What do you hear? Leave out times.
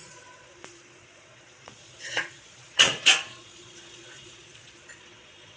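Metal spatula scraping and clinking against a metal kadai while stirring a thick, finished fish curry.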